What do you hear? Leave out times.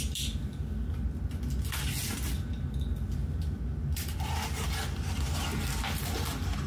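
Cardboard box and parts being handled and shifted.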